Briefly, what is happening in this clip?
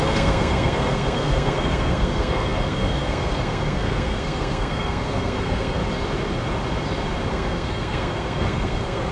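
Escalator machinery running.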